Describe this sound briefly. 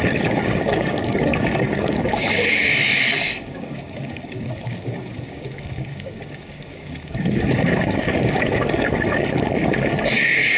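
A scuba diver breathing through a regulator underwater.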